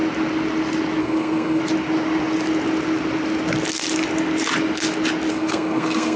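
Crunchy slime packed with styrofoam beads crackling and popping as fingers press and poke into it: a few sharp crackles starting about three and a half seconds in, over a steady low hum.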